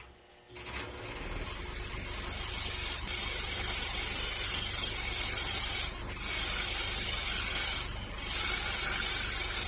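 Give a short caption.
Scroll saw running with a reverse-tooth blade, cutting thin 1/8 inch plywood: a steady motor hum under a rasping, hissing cutting noise.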